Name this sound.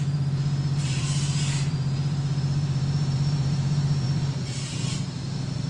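truck engine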